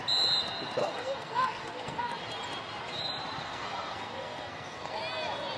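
Indoor volleyball rally sounds in a large, echoing hall: short sharp ball contacts and brief sneaker squeaks on the sport court, over a steady murmur from the crowded hall.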